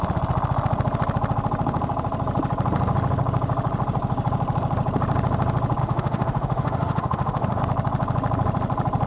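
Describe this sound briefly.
Small outrigger fishing boat's engine running steadily under way, an even, continuous drone with little change in speed.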